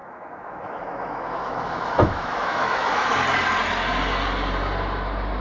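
A road vehicle passing: a rushing noise that swells to a peak about three and a half seconds in and then slowly eases off. A single sharp knock comes near the middle, and a low steady rumble joins in the second half.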